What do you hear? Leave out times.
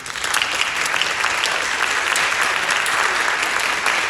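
A brief hush.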